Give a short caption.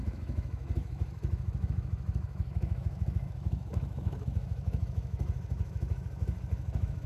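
Harley-Davidson Shovelhead V-twin engine of a 1979 FLH idling steadily.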